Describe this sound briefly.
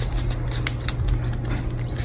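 Young squirrel suckling milk from a plastic feeding syringe: a run of small, irregular clicks and smacks from its mouth working the syringe tip, over a low steady hum.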